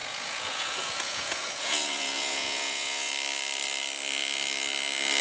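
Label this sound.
chipping hammer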